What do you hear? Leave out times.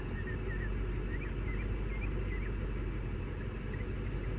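A 1997 Mercedes S500 coupe's 5.0-litre V8 idling steadily, with small birds chirping now and then.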